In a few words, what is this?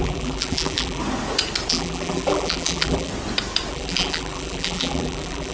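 clicks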